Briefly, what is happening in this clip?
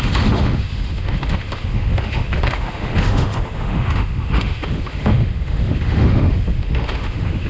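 Mountain bike ridden down rough dirt singletrack: tyres rolling over dirt and roots with frequent rattles and knocks from the bike, under steady wind rumble on the camera microphone.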